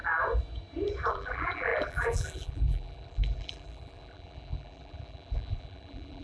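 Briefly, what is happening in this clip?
Hong Kong Light Rail car running along the track: a low rumble with uneven thuds from the wheels and a steady electrical hum.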